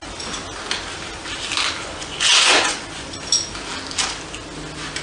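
Rustling and light clicking of a dog harness's straps and buckle fittings being handled and adjusted on the dog, with one louder brushing whoosh about two and a half seconds in.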